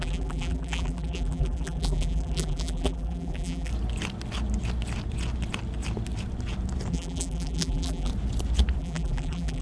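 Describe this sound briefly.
Prairie dog biting and chewing a piece of Korean melon (chamoe), picked up close by a lavalier microphone clipped to its fur: a continual run of small crunches and clicks, with a couple of sharper bites, over a low steady hum.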